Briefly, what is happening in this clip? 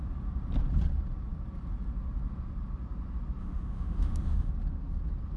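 A car driving along a road: a steady low engine and tyre rumble, broken by scattered short clicks or knocks.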